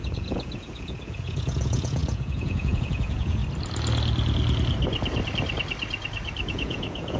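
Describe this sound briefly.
Small custom trucks driving past, their engines revving loudly in two surges.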